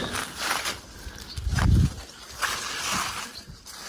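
Rustling and handling sounds of someone moving through zucchini plants and grass, with a dull low thump about two seconds in.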